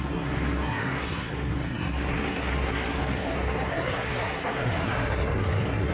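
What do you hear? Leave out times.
Aircraft noise.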